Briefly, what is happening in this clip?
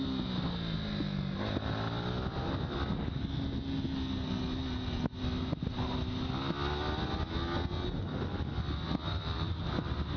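Yamaha R15 V3's 155 cc single-cylinder four-stroke engine ridden hard around a track. It revs up, drops back and climbs again over and over through the corners and gear changes, with a constant rush of wind noise underneath.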